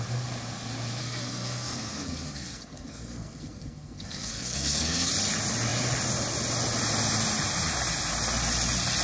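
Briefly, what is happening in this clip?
Suzuki Vitara SUVs driving through deep mud, their engines revving up and down as they work through the ruts.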